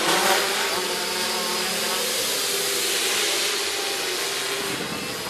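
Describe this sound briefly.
Quadcopter's four electric motors and propellers buzzing in flight.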